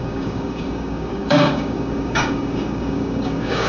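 A cup set down on a kitchen counter with one sharp knock, then a lighter tap about a second later, and a short breathy hiss near the end.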